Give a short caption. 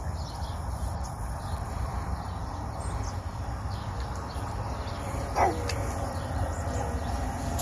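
Outdoor ambience: a steady low rumble under a continuous fine insect pulsing, with a few short bird calls and a couple of faint knocks.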